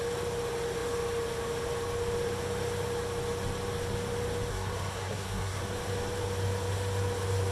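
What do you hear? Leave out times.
Boat motor running steadily.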